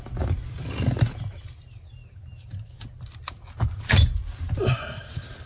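Rustling, knocking and low rumbling as the unbolted driver's seat of a Toyota Tundra is tilted back by hand, with one sharp thump about four seconds in.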